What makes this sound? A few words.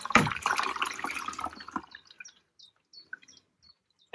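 pouring liquid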